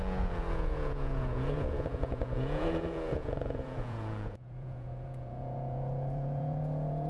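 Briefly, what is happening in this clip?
Alpine A110's 1.8-litre turbocharged four-cylinder engine and exhaust, heard at the tailpipe: the revs climb under heavy throttle.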